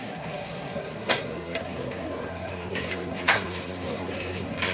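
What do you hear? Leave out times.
Cabin sound of a Bombardier Talent class 643 diesel railcar pulling away: steady diesel engine and drive hum with a few tones slowly rising as it gathers speed, not really loud. A handful of sharp clicks and light rattles from the interior and wheels on the track.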